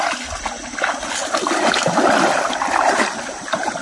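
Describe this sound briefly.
Pond water splashing and dripping as a nylon cast net is pulled out of a muddy pond and a person wades through the water.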